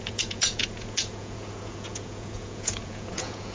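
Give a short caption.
Small steel bolts being turned by hand into the housing flange of an Emotator rotator: irregular metallic clicks and ticks as the threads catch and the bolt heads knock against the casing.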